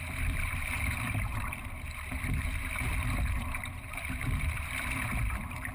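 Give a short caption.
Racing single scull under way: water rushing past the hull and the oars working the water.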